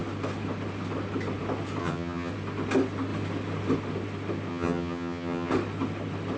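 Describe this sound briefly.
Samsung WW10N645RBW front-loading washing machine in its wash phase, the drum turning the wet laundry. A steady low hum runs throughout.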